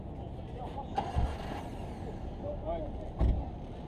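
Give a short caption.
Street ambience.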